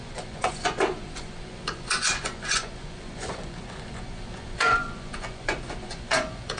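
Scattered light metallic clicks and taps as a small screwdriver pries at the sheet-metal cover of a small engine, working it into place. A sharper clank about four and a half seconds in rings briefly, and another follows about a second and a half later.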